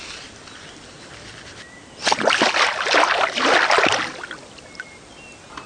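A swimmer plunging under the surface of a calm lake: a loud burst of splashing about two seconds in, lasting about two seconds.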